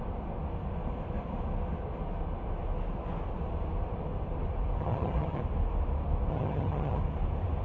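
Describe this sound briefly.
Passenger train running along the track, heard from inside the carriage: a steady rumble of wheels on rails.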